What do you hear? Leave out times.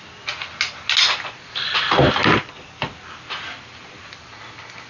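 Hard plastic toy lightsaber parts clicking and knocking as they are handled and twisted together: irregular light clicks.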